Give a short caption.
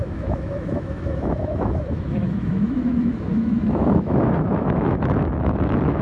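Motorbike engine running while riding, with wind buffeting the microphone.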